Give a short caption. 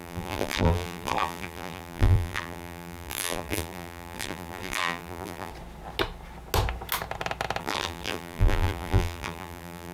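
Plastic case of a Power Queen 10Ah LiFePO4 battery being pried open: irregular sharp clicks and snaps as the lid seam gives, with a few duller knocks among them. The lid was not sealed well and gives easily.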